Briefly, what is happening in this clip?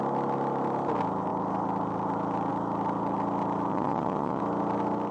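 Porsche 718 Cayman engine running at steady revs.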